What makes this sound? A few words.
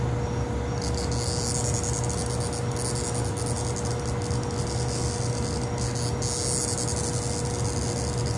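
insects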